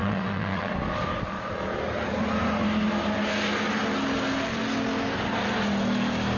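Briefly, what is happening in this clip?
Race pickup trucks' engines running hard at speed, several at once, their pitch rising and falling as they lap the track.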